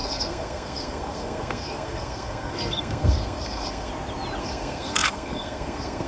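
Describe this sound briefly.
Birds calling throughout with many short, quick, falling chirps.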